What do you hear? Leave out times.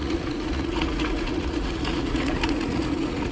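Bicycle riding noise: tyres rolling with a steady hum over rushing noise, with scattered small clicks and rattles.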